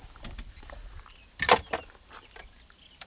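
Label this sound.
car door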